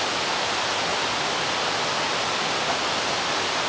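Steady, even rushing of a brook running through a wooded gorge, with no distinct events.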